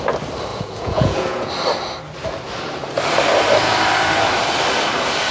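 A few light clicks and a dull knock of metal parts as a diesel high-pressure fuel pump is eased by hand into its mounting on the engine. About three seconds in, a steady rushing background noise starts and keeps going.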